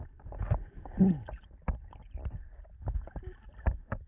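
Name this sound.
water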